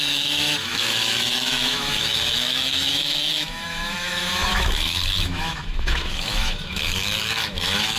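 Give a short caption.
Race car engine heard from inside the car, revving up and easing off over and over through the figure 8 turns, with a steady rushing hiss and occasional loud bangs and jolts.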